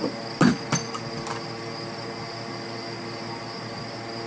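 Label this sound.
knocked object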